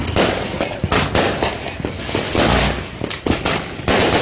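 Mr Moneybags multi-shot firework cake firing: a quick, irregular series of shots and aerial bangs, about two or three a second, with a continuous crackle and hiss between them.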